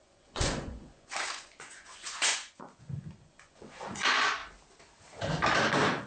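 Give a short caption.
Groceries being handled and put away at a kitchen table.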